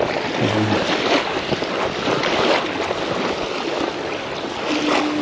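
Steady rushing of wind on the microphone and water, with a few short rustles of hands handling a fish while unhooking it. A steady low hum starts near the end.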